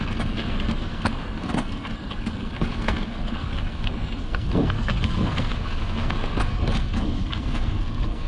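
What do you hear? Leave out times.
Ride noise from an e-mountain bike on a dirt trail: wind rumbling on the microphone, with tyres crunching over the ground and frequent knocks and rattles from the bike.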